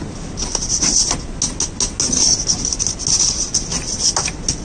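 Light scratching and pattering of glitter being worked onto a glue-coated plastic bauble half held over a cardboard box, in short hissy patches with many small ticks, and a sharp click at the very start.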